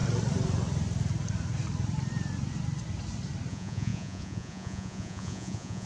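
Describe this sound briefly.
Steady low rumble of outdoor background noise.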